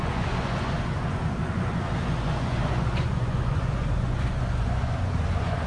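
Ram 1500 5.7-litre HEMI V8 running at low revs through a straight-piped true dual exhaust with an X-pipe and the stock catalytic converters, as the pickup pulls away slowly. The engine note is a steady deep rumble.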